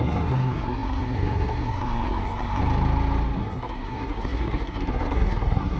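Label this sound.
forklift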